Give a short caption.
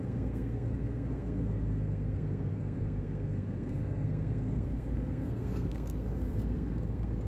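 Car driving at cruising speed: a steady engine hum under road rumble.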